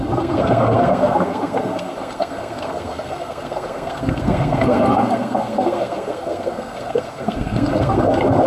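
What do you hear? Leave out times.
Scuba regulator breathing heard underwater.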